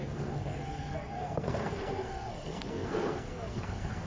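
Several people's voices calling out and talking over a steady outdoor background, with a single sharp crack about one and a half seconds in.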